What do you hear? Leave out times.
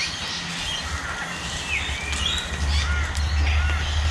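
Scattered short bird calls and chirps over a steady low rumble and a faint even hiss.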